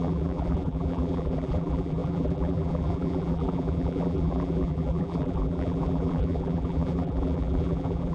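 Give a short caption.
Steady rush of wind buffeting a hood-mounted camera's microphone on a car travelling at speed, over the low rumble of the car and its tyres on the track.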